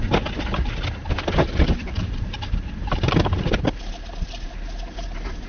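Irregular light clicks, scrapes and rubs of plastic as hands handle a megaphone's nested horn cones inside the bell, quieter in the last couple of seconds.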